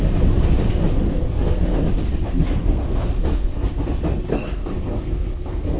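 Kintetsu 6407-series electric train running, heard binaurally from inside the car: a steady low rumble with the wheels clacking over rail joints. It grows slightly quieter toward the end.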